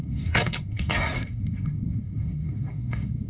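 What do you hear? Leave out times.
Hand sewing: a headband of lace and fabric being turned and handled while a needle and thread are pulled through and tied off, making soft rustles and small ticks.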